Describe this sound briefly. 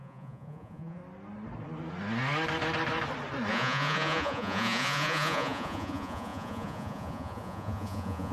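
Mazda RX-7 engine revving hard.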